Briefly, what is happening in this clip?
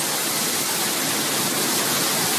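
Strong wind blowing through palm trees, a steady rushing noise with no letup.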